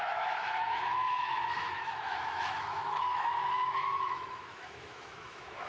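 BMW E39 M5's rear tyres squealing through a drift, the pitch wavering up and down, over its 4.9-litre V8 engine. The squeal drops away briefly about four and a half seconds in, then picks up again near the end.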